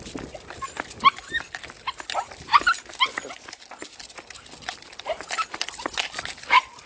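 Excited Patterdale terriers whining and yelping in short high-pitched bursts as they strain on their leads, with quick clicking steps on brick paving.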